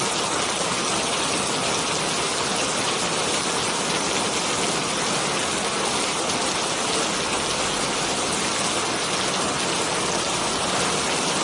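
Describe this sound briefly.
Steady rain falling on tree leaves, an even hiss with a few faint drop ticks.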